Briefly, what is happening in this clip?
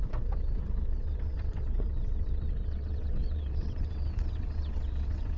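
Car driving slowly over rough grassland, its engine running steadily with a deep rumble from the tyres and body, and a few faint knocks and rattles, heard from inside the cabin.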